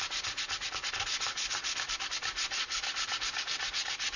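400-grit sandpaper, wrapped on a flat brush back, rubbed in rapid, steady back-and-forth strokes over the soldered tie tops and rails of a model railway track crossing. This is a light touch-up to take off high spots.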